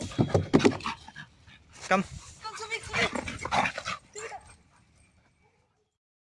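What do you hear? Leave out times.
Rottweiler panting, with the dog's movement around it.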